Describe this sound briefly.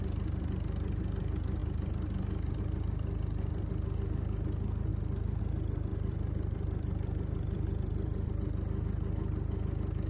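1938 Farmall F20's four-cylinder engine running steadily under throttle as the tractor is driven.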